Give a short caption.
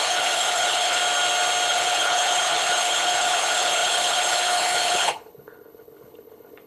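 Handheld power drill boring a twist bit into a solid SLA-printed resin figure.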